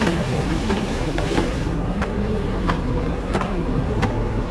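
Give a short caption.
Steady rush of water flowing through a dam channel.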